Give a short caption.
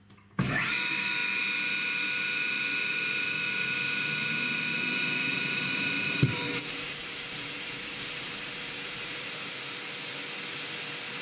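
ELGI E05en rotary screw air compressor starting and running unloaded with a steady whine.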